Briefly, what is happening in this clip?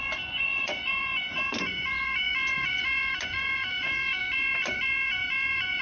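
UK level crossing audible warning alarm sounding a repeating two-tone warble while the barriers lower.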